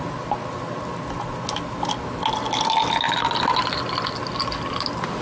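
Water poured from a glass measuring cup into a small plastic shaker bottle, filling it to its water line: a faint trickle starting about two and a half seconds in, rising slightly in pitch as the bottle fills.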